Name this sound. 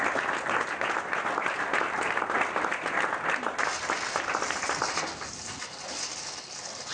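crowd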